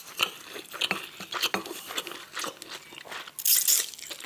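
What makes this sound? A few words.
eating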